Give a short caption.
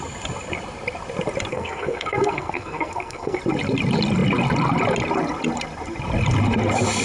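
Scuba diver breathing through a demand regulator underwater: a short hiss on each inhalation.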